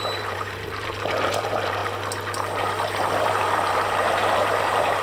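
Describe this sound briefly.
Butter sizzling and bubbling steadily in a stainless steel saucepan as it melts and cooks towards brown butter (beurre noisette), with its water boiling off.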